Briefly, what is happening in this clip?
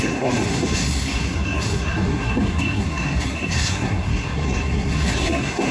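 Freight train cars rolling past at close range.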